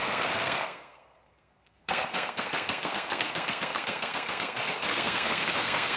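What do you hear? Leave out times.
Automatic gunfire from a rifle fired into the air, very loud, in long rapid bursts.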